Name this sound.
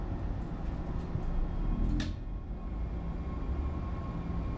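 subway train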